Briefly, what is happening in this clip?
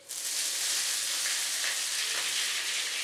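Spices dropped into hot oil in a karai, sizzling.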